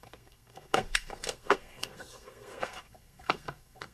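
Hands handling and opening a cardboard collectibles box: a box cutter goes to the seal tape, then there is a string of light clicks and knocks as the box and lid are handled, with a brief scrape about two seconds in.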